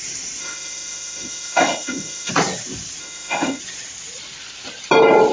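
A young child's short vocal sounds over a steady hiss, the loudest a brief cry about four and a half seconds in.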